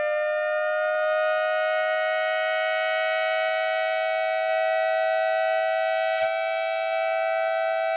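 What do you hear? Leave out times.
ACA outdoor warning siren driven by an analog controller.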